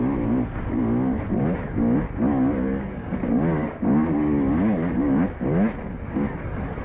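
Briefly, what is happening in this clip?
Husqvarna enduro motorcycle engine being ridden hard. Its pitch rises and drops back again and again as the throttle opens and closes.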